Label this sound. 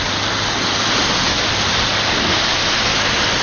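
waves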